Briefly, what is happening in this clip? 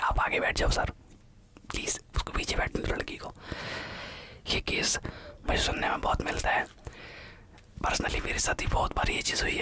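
A man whispering in Hindi, in short phrases broken by brief pauses.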